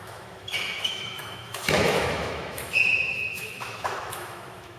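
End of a table tennis point in an echoing hall: sharp ball clicks, high squeaks about a half and two and a half seconds in, and a loud sudden burst about one and a half seconds in that rings out in the room.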